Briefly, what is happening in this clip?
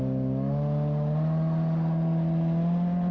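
Fully built turbocharged jet ski engine on a full-throttle speed run. Its pitch rises and falls several times as the throttle is worked.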